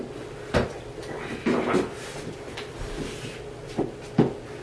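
Hollow knocks of large molded-plastic play-set panels being handled and fitted together: one sharp knock about a second in and two more close together near the end.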